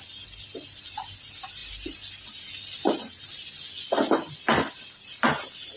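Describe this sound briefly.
Spatula scraping and knocking against a non-stick frying pan while stirring a chopped vegetable mix.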